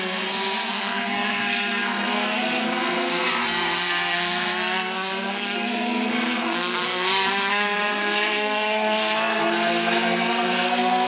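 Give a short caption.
A pack of small four-cylinder touring racing cars, mostly VW Gols, running past at race pace. Several engines rev up through the gears at once, each pitch climbing and dropping back at every shift, overlapping.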